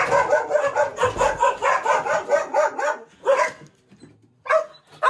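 Dogs barking: a fast run of barks, about five a second for roughly three seconds, then a few single barks spaced about a second apart.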